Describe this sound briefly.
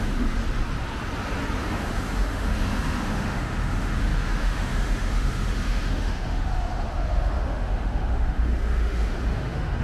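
Street traffic on a wet road.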